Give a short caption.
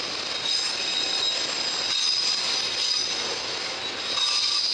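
Tarpaulin-covered freight wagons rolling past close by, a steady rumble and clatter of wheels on rail with high-pitched wheel squeals that come and go.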